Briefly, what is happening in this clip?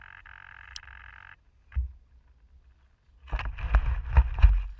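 A model plane's foam fuselage is handled at close range while its battery leads are pulled apart.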